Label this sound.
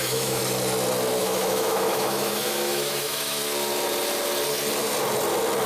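motor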